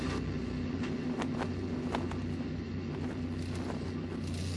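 A steady low mechanical drone with a few low humming tones, broken by scattered sharp clicks.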